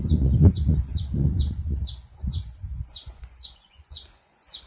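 Baby chick peeping loudly and steadily, short falling peeps about two a second, the distress calling of a chick stuck in a bowl. A low rumbling noise lies under the first few seconds.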